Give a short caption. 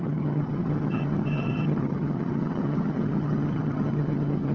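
Heavy wind blast on a helmet-mounted GoPro's microphone while riding, a steady rush with the Royal Enfield Continental GT 650's parallel-twin engine and road noise underneath.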